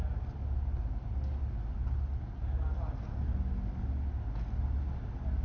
Gushan, Kaohsiung - Gushan-Qijin ferry